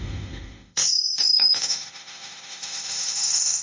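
Metallic coin chink: a sharp clink about a second in, a few quick clicks, then a high bright ringing that holds for nearly three seconds and cuts off abruptly.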